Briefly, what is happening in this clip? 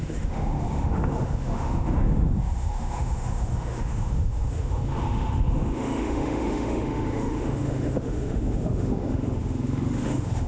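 ATV (quad) engine running while riding, its pitch rising and falling with the throttle.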